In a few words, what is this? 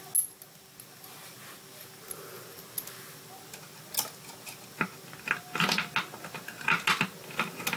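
meter socket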